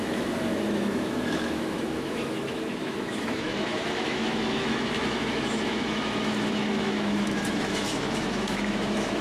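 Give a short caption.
Inside a moving Scania N230UD double-decker bus: the engine runs under way with a steady hum, under road noise and sharp rattles from the body and windows.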